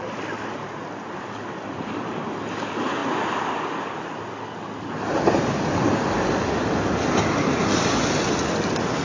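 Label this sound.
ocean waves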